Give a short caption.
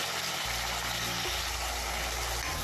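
Chopped tomatoes sizzling in hot oil in a metal kadai as they are stirred with a steel spatula.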